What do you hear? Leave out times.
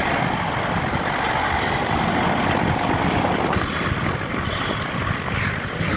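On-board sound of a motorcycle riding in city traffic: the bike's engine mixed with a rushing noise of road and wind, changing abruptly a few times.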